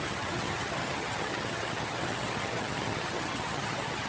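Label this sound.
rain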